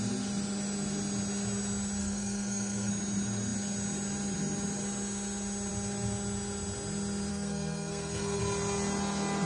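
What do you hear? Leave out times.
CNC router spindle running a wide milling cutter across an aluminium plate: a steady machining whine with cutting noise.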